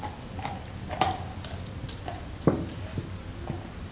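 Doberman gnawing a raw beef leg bone: irregular clicks, scrapes and cracks of teeth on bone, with one sharper crack about two-thirds of the way through.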